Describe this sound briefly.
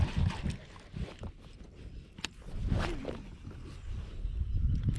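Lake water sloshing against a fishing kayak's hull, with scattered knocks and swishes from casting and reeling a fishing rod.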